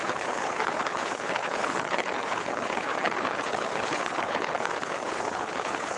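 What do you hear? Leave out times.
Wind buffeting the microphone and water rushing past the hull of a small rigid inflatable boat running fast under outboard power, a steady loud rush.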